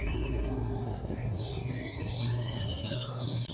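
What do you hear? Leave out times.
Birds chirping over a low steady hum.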